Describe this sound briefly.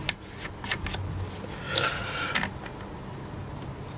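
White plastic actuator locking collars being screwed by hand onto the valve tops of an Uponor underfloor heating manifold: small clicks and ticks of plastic on metal.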